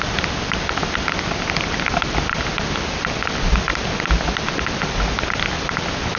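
Rain pattering: sharp, irregular ticks of drops striking close to the microphone, several a second, with a faint low rumble a little past the middle.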